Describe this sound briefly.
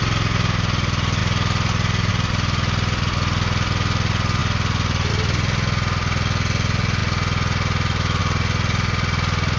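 Grillo G110 walk-behind tractor engine running steadily.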